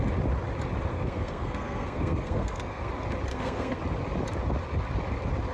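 Wind rushing over the microphone of a moving bicycle, over the low rumble of tyres rolling on cracked asphalt, with a few faint ticks.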